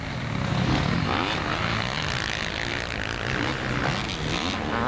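Yamaha 450 four-stroke motocross bike engine revving hard, its pitch rising and falling repeatedly as the throttle is opened and closed through a run of jumps.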